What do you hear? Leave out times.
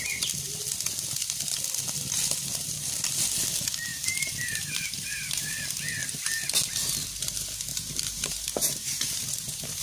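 Bacon-wrapped meat skewers sizzling in a wire grill basket over glowing charcoal, a steady hiss broken by frequent sharp pops and crackles. Small birds chirp in short bursts a few times.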